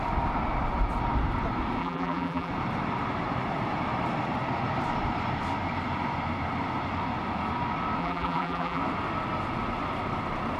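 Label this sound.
ferry engine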